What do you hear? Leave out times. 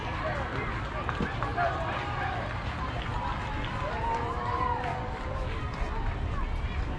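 Overlapping distant voices of softball players and spectators calling out, with no clear words.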